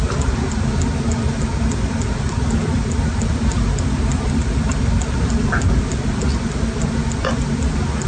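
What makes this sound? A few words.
dog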